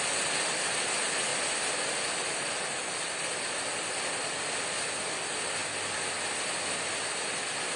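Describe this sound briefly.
Heavy rain hammering on a corrugated tin roof: a steady, dense patter of countless drops on the metal sheets.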